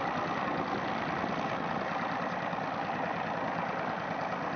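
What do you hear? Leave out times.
A boat's engine running steadily, with no change in pace.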